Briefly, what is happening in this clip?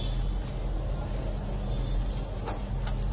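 Road traffic with a steady low engine hum, and a few light clicks.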